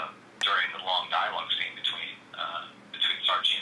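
Speech only: a person talking in phrases with short pauses, the voice thin and cut off at top and bottom like sound over a telephone line.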